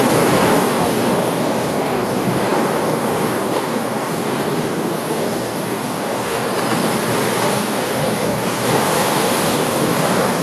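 Storm-swell surf breaking and washing ashore: a continuous rush of water that eases a little midway and builds again.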